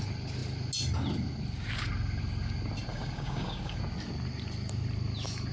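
Small plantation tractor's engine idling steadily, with a loud thud about half a second in and a lighter knock about a second later as oil palm fruit bunches are tossed into its metal trailer.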